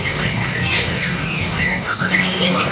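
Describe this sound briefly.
Many caged songbirds chirping, whistling and calling over one another, with short squawks, over a steady low hum.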